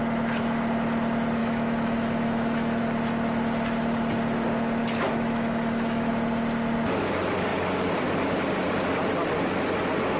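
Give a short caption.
Heavy road-paving machinery laying tarmac, engines running steadily.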